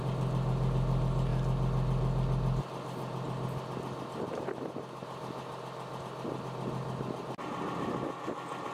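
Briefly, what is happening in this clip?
A fire engine's warning horn sounding in three long, steady low-pitched blasts that each cut off abruptly, over the sound of the truck's engine running.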